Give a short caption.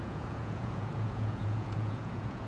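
An SUV driving slowly by: engine hum and tyre noise on asphalt, with steady traffic noise behind it.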